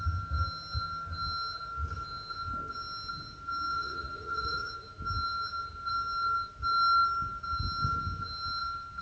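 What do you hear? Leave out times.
2006 JLG E450AJ electric articulating boom lift in operation: a steady high-pitched warning tone, with quicker pulsing tones above it, sounds the whole time.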